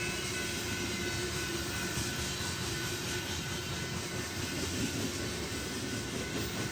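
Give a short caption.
Freight train of tank cars rolling past close by: loud, steady wheel-on-rail running noise.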